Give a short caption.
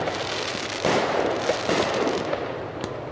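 Aerial firework shells bursting overhead.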